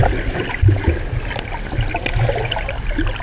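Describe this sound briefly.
Water moving around a camera held underwater while swimming: muffled sloshing and gurgling over a low rumble.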